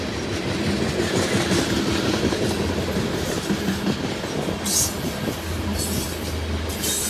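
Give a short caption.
Loaded coal train's gondola cars rolling past.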